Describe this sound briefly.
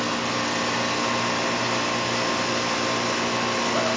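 Steady mechanical hum and hiss with several fixed tones, unchanging throughout.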